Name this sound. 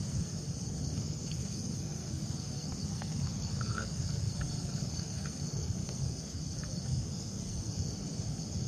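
insects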